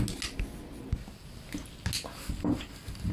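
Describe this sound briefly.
Plastic panels and steel magnetic balls of a magnetic building set clicking and knocking together as pieces are snapped into place: a dozen or so sharp, irregular clicks.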